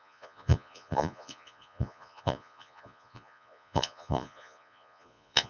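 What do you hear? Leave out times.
Irregular sharp clicks and knocks, about eight of them, some with a duller low thump, over a faint steady high tone.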